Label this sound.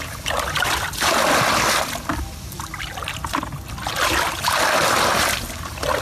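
water splashing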